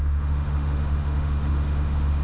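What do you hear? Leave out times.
Scania S770's V8 diesel engine running steadily at low revs, a constant low drone heard from inside the cab.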